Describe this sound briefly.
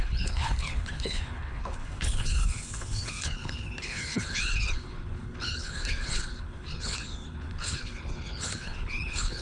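Birds calling over and over, each a short call that bends up and down in pitch, over a steady low rumble.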